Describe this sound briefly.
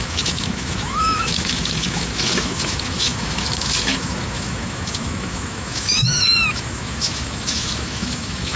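Kittens scuffling in dry leaves and soil.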